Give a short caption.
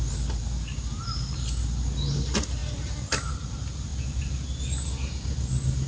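Outdoor ambience: a steady low rumble with faint bird chirps now and then. Over it come a few soft clicks and mouth noises from a man eating a ripe mango.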